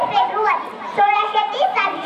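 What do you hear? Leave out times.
A young girl's speech into a handheld microphone: loud, high-pitched and declaimed with sweeping rises and falls in pitch.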